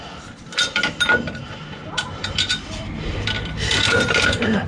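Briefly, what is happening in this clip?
Irregular metallic clinks, scrapes and knocks of a clutch pressure plate being shifted by hand against the flywheel while its bolts are started in their threads.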